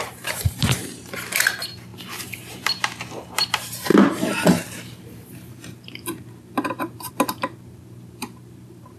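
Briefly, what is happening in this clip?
Scattered small clicks, taps and rustles of hands handling multimeter probes, a fuse and tools on an open amplifier chassis.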